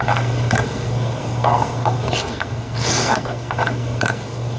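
A woman crying quietly, with breathy sobbing gasps and small sniffs and clicks, the strongest about three seconds in. A steady low electrical hum sits underneath.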